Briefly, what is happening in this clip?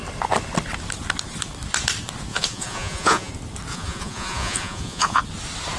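Wood campfire crackling with irregular sharp pops, mixed with light metal clinks of a steel camp mug being handled and set down at the fire's edge.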